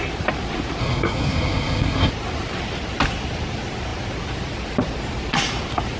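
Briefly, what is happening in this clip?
Small hatchet chopping into the lower end of a wooden stick held upright on a stump, tapering it to a point for a stake: a dozen or so sharp, irregularly spaced strikes.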